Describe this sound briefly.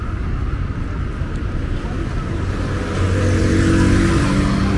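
Busy street traffic: a steady rumble of cars and motorbikes going by.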